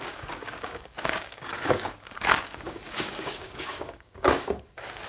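Clear plastic parts bags crinkling and rustling as a bagged plastic RC chassis is lifted out of a cardboard kit box, in irregular handling noise with a few louder crackles.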